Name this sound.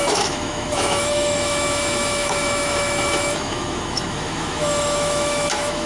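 log splitter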